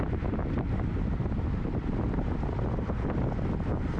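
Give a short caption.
Steady wind noise on the microphone of a bike-mounted action camera riding at about 26 to 28 mph.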